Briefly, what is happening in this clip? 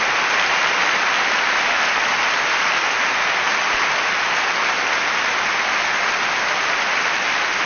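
Large theatre audience applauding steadily, the clapping slowly dying down.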